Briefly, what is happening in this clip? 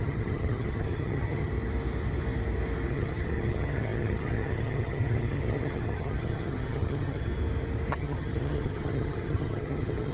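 Excursion ship's engine running steadily under way, a constant deep rumble with a steady hum.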